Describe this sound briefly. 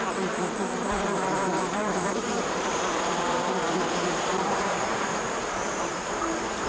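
Bees and flies buzzing in a steady drone.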